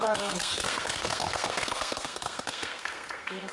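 A small group clapping in brief, scattered applause for a correct answer, with voices just before and after the clapping.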